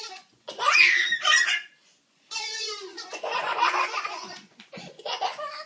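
A toddler girl laughing hard in about four high-pitched bursts, the loudest about half a second in.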